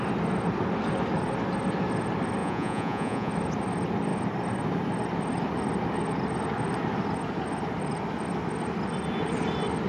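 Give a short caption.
Long passenger train running in the distance, a steady rumble that fades slowly as it draws away.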